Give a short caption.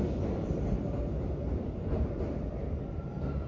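MBTA Blue Line subway train rumbling beside the platform.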